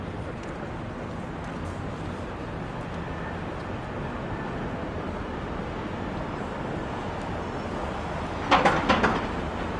Lexington Av/E 52 St, New York, NY, USA - Walking down Lexington Ave.
Walking down Lexington Ave.